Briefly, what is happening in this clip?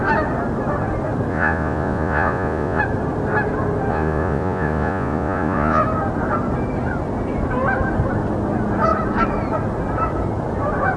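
A flock of Canada geese honking, many short calls overlapping without a break.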